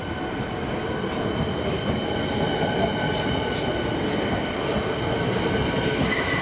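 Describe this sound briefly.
Suburban electric multiple-unit train running past along the platform.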